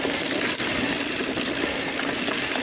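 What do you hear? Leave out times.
Ibis Ripley mountain bike rolling down a dirt singletrack: a steady rush of tyre noise on the trail, with scattered sharp clicks and rattles from the bike over bumps.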